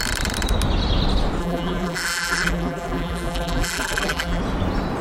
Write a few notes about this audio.
a snapped branch jammed between two trees, creaking as the trees swing in strong wind. Morasko Meteorite Nature Reserve project